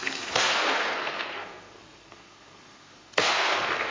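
Two shotgun shots about three seconds apart, each a sudden blast that dies away over about a second.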